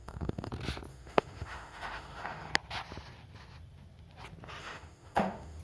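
Small scattered clicks, taps and rustles of objects being handled, with two sharp clicks and a duller thump near the end.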